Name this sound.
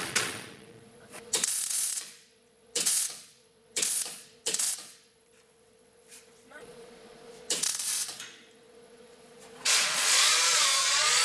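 welder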